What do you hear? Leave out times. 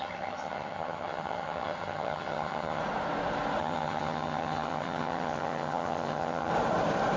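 Train wheels rolling on the rails, a steady rushing rail noise that grows louder throughout.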